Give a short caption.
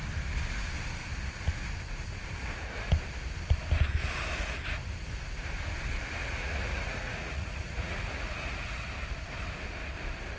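Wind rushing steadily over an action camera's microphone during a parachute descent, with a brief louder buffet now and then.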